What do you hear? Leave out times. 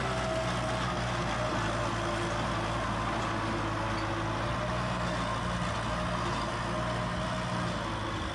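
Kubota M6040SU tractor's diesel engine working under load, pulling a plough. Its pitch wavers as the load changes.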